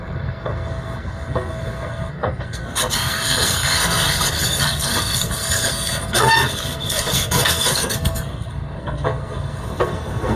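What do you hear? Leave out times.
Hitachi hydraulic excavator's diesel engine running steadily.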